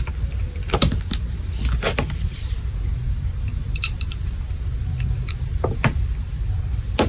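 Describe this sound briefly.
Irregular clicks, taps and light rattles of small metal and plastic gas blowback pistol parts and a pin punch being handled, worked and set down on a cutting mat, a few clicks sharper than the rest, over a steady low hum.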